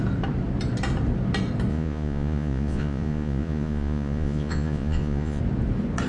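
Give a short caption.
Metal spoons and forks clinking and scraping against plates and bowls while eating: scattered sharp clinks, some close together, over a steady low background hum.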